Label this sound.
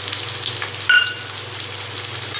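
frying food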